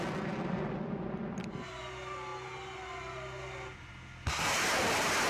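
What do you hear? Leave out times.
Truck-mounted multiple rocket launcher firing.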